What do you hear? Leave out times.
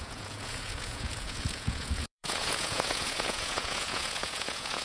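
Outdoor cooking sounds: a wood fire crackling and food sizzling, a steady hiss with scattered sharp clicks. The sound changes abruptly several times.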